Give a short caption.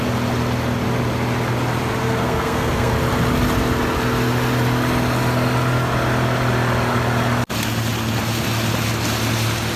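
Motorboat engine running at a steady drone as the boat cruises over calm water.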